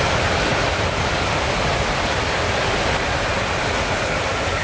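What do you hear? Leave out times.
Tokaido Shinkansen bullet train passing at speed.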